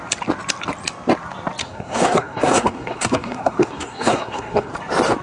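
Close-miked chewing of crisp stir-fried bamboo shoots: a quick, irregular run of short crunches and wet mouth smacks, with a few louder bites about two seconds in and again near the end.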